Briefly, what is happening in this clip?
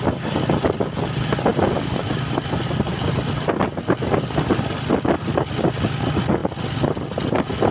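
Motorcycle engine running steadily at cruising speed, heard under loud wind rush and buffeting on the microphone.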